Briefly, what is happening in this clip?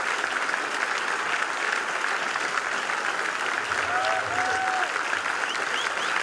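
Audience applauding at a tango show's curtain call, with a few voices calling out above the clapping.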